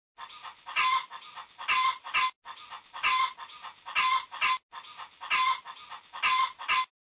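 Rooster calling: a sequence of loud calls about two seconds long, heard three times over in an identical pattern with short breaks between.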